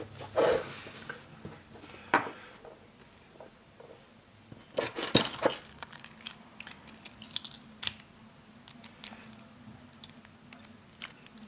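Brass lock cylinder and aluminium follower tube being handled and taken apart by hand: scattered small metallic clicks, taps and rustles, the loudest cluster about four and a half seconds in.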